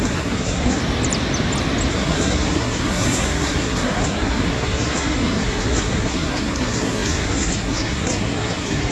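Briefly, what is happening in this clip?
Many short, high chirps of small birds scattered over a steady low rumble of outdoor noise.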